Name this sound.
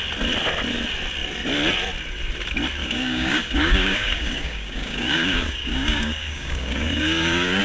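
dirt bike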